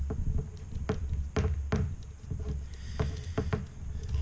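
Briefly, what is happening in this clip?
A small electric motor being handled and turned over on a workbench: a string of knocks and scrapes from its metal housing against the bench, over a low rumble.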